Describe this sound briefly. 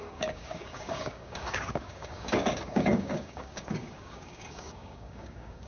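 Aluminium ladder clanking and knocking as it is handled, stood on its feet and leaned against a wall.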